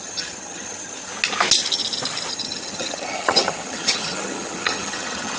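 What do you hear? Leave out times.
Thin metal cans being handled and fitted together on a stone countertop: scattered small clicks, taps and tinny knocks.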